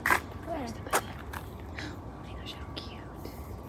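Soft whispering and hushed voices, with a few brief sharp clicks in the first two seconds over a steady low background.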